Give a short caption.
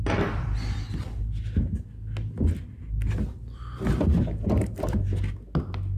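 Hands handling a Festool plastic tool case and its foam insert: scattered clicks, knocks and short rustles.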